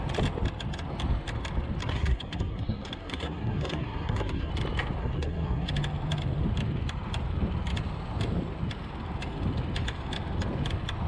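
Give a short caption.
Electric cargo bike being ridden: wind buffeting the microphone and road noise, with frequent short clicks and rattles from the bike.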